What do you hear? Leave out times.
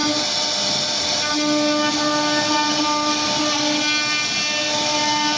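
CNC router spindle milling a relief flower into a wooden board.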